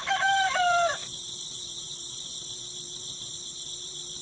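A rooster crows once, about a second long, near the start, over a steady high-pitched chorus of insects.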